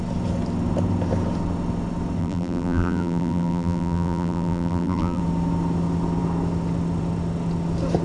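Steady low room hum with a few faint, short kitten mews, about three in all, and a small click near the end.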